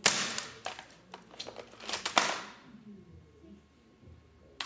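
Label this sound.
airsoft gun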